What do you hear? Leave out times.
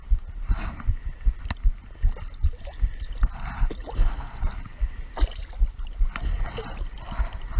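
Water sloshing and gurgling close to the microphone, with a string of dull low knocks.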